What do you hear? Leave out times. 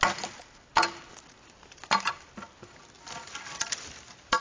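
Hatchet chopping at a branch: about a dozen sharp strikes at uneven intervals, with dry brush rustling and crackling between them.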